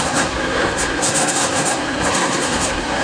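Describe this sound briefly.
One-inch varnish brush scrubbing acrylic paint onto a textured board: faint scratchy brush strokes in short runs.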